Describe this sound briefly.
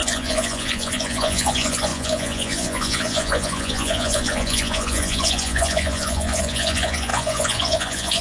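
Aquarium water circulating: a steady rush of splashing, bubbling water with many small pops and crackles.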